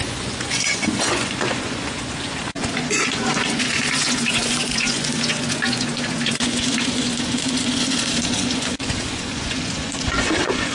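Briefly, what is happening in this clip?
Whole fish deep-frying in a pan of hot oil, sizzling and crackling steadily.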